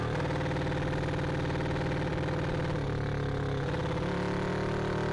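Drag-race motorcycle engine running loud under way, its note stepping down and back up a few times as the revs change.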